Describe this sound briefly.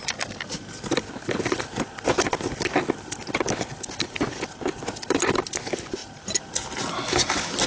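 A 13 mm combination wrench clinking against a bolt as the ignition coil's mounting-strap bolt is loosened: irregular light metallic clicks and taps.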